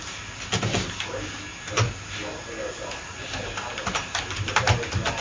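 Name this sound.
keyboard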